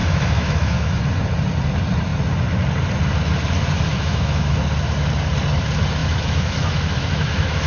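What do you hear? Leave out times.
Kubota rice combine harvester running steadily as it cuts and threshes rice: a constant low engine drone with a hiss over it.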